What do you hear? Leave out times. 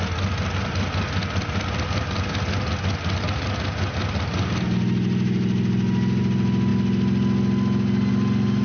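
Kamov Ka-26's two Vedeneyev M14V-26 nine-cylinder radial piston engines running.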